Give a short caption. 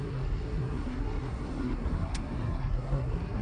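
Porsche's engine and road noise heard inside the cabin while driving.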